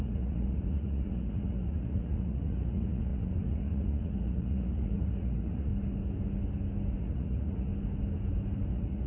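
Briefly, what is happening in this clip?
Container ship under way: a steady low rumble of its engine and hull with a constant hum.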